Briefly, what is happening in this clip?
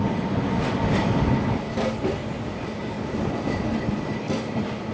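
Electric street tram running along its track, heard from aboard: a steady rumble with irregular clicks of the wheels on the rails and a faint steady whine.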